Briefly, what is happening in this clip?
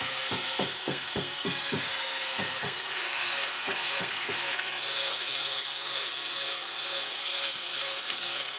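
Angle grinder with a sanding disc running against wood, a steady motor whine under loud grinding noise.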